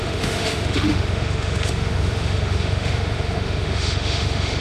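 Toyota Land Cruiser Prado 120-series four-wheel drive approaching slowly along a muddy track, its engine a steady low rumble. Near the end, a repeating run of short high chirps comes in.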